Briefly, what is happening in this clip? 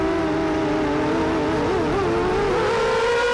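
Brushless motors of a Diatone 180 FPV quadcopter whining in flight, heard up close on its onboard camera.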